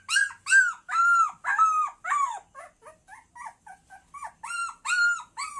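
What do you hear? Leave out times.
Puppy whining in rapid strings of short, high-pitched yelps that fall in pitch.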